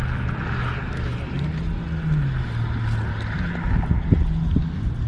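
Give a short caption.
Engine hum with a low, steady drone whose pitch rises and falls a couple of times, over a hiss of background noise.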